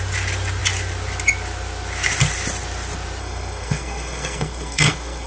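Small plastic clicks and handling noises as a multimeter's LCD and keypad assembly is turned over and pulled apart by hand, with one sharp snap near the end.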